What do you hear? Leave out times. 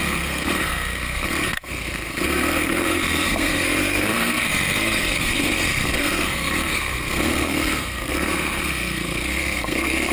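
Yamaha YZ250F dirt bike's 250 cc single-cylinder four-stroke engine running on a trail ride, rising and falling with the throttle, steadier in the first part and revving more often later.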